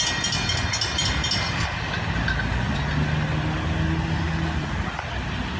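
Road traffic moving over a railroad grade crossing: car and truck engines and tyres, with a steady engine drone from about two to five seconds in. A faint, rapid high ringing fades out about two seconds in.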